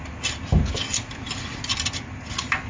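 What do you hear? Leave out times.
Metal engine oil dipstick being handled in its tube: irregular clicks, ticks and short metallic scrapes with a few louder knocks. The engine is off.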